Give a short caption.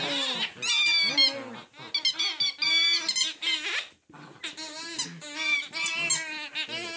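Squeaky dog toys squeaking over and over in quick runs of high squeaks, with short pauses between runs, as a Sheltie puppy bites and tugs at them.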